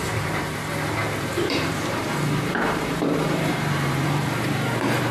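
A metal ladle and spoon knocking against enamel batter pots and a metal cake tin: four sharp clinks over a steady low hum.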